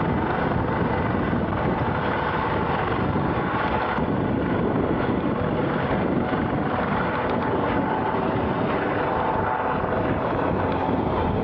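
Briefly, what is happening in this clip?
A search-and-rescue helicopter hovering low overhead, its rotor and engines running steadily.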